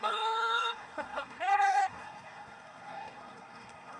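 Two long, high-pitched excited yells, the second rising and then held, reacting to a fighter being knocked down. Quieter crowd noise follows for the last couple of seconds.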